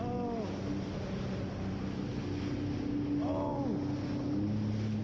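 Sea-Doo GTX jet ski running at speed across open sea, its engine drone stepping in pitch a couple of times under the rush of spray, hull slap and wind on the microphone. Two short rising-then-falling calls cut through, one right at the start and one about three and a half seconds in.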